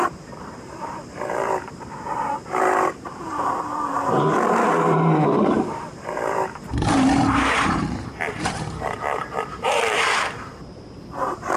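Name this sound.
lion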